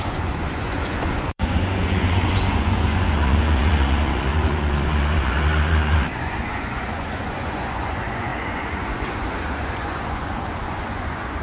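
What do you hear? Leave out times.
Street traffic noise.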